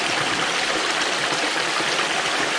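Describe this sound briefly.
Small stream running over rocks: a steady, even rush of water with no breaks.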